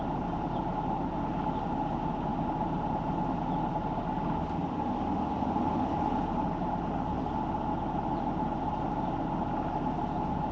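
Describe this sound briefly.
Car driving: steady road and engine noise with a constant mid-pitched hum and no sudden events.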